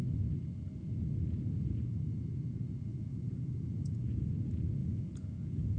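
A steady, loud low rumble, with a faint steady tone above it and a few faint ticks.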